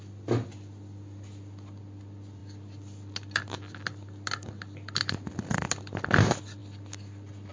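Scattered soft taps, scrapes and rustles of handling at a painting table: a paintbrush in a small paint pot and paper. They are busiest in the middle, with the loudest one near the end, over a steady low hum.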